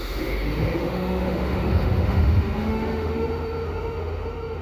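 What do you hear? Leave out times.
Pickup truck engine running under load as the truck reverses, dragging its snow plow blade back through the snow.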